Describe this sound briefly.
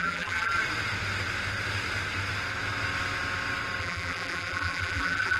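Ski-Doo snowmobile running along a packed trail, its engine note mixed with track and wind noise.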